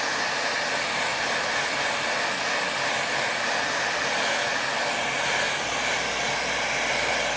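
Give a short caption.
Hair dryer switched on and blowing steadily over wet watercolour paper to dry the paint.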